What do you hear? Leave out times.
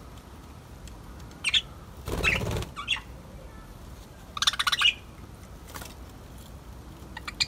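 Budgerigars chirping in short scattered bursts of a few quick high chirps, with pauses between.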